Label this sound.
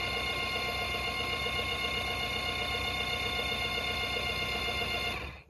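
outboard starter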